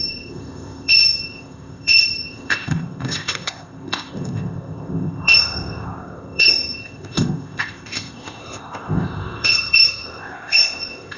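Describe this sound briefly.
E200N barcode and QR-code reader giving short, high beeps, mostly in twos and threes, each beep confirming a successful code read. Between the beeps come rustles and knocks as paper code labels are handled.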